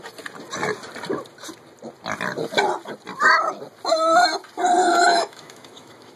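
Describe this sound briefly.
Baby mini pigs grunting and squealing in about half a dozen short calls.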